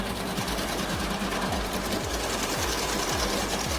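Large crane-fed wood chipper chipping logs. It makes a loud, steady mechanical din with a rapid low pulsing, about three beats a second.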